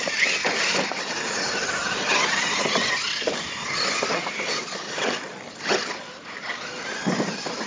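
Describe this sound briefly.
Electric Losi LMT radio-controlled monster trucks racing on dirt: the high whine of their brushless motors and geartrains rising and falling with the throttle over tyres scrabbling on loose dirt. Several sharp knocks come from the trucks landing and tumbling.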